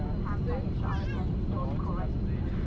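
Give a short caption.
Steady low roar of cabin noise inside a Boeing 747-400 in flight, with a faint high steady whine over it. Indistinct passenger chatter is heard under the noise.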